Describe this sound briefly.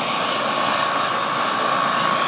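Bell 206 JetRanger helicopter running on the ground: the turbine whine and the rotor wash come on steadily.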